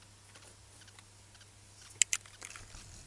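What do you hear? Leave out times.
Small plastic clicks and handling noises from a lip-gloss tube and its applicator wand.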